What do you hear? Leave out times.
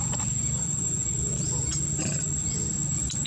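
Steady high-pitched insect drone over a low steady hum, with faint scattered ticks.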